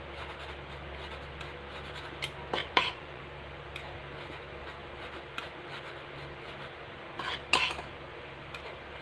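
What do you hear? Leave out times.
Flour being rubbed by hand through a fine stainless-steel mesh sieve over a stainless-steel mixing bowl, giving a steady soft rasping.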